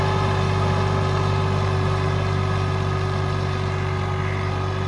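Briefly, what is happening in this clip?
Massey Ferguson 260 tractor's diesel engine running steadily under load as it pulls a 16-plate disc harrow through the soil.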